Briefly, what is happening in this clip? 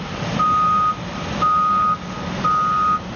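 Caterpillar wheel loaders' diesel engines running with a steady low rumble.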